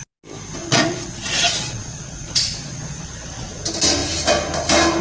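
A steel cooking pot of beef stock coming to the boil, with several short clatters and scrapes of metal pot and lid handling.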